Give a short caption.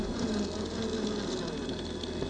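Traxxas TRX-4 RC rock crawler's electric motor and geared drivetrain whining, the pitch wavering up and down as it crawls, with its tyres crunching and clicking over loose rocks.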